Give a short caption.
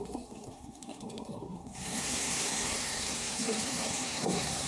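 Chicken sizzling on a hot gas barbecue grill as pieces are laid onto the grate.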